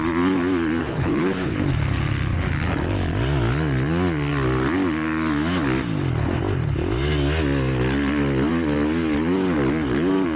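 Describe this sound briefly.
Motocross bike engine heard close from on board, its revs rising and falling over and over as the rider works the throttle and shifts through the corners.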